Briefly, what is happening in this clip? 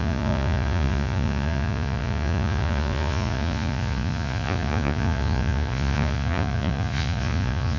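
Kobelco SK60-1 crawler excavator's diesel engine running steadily under load while the machine moves, with a whine that comes and goes and scattered knocks.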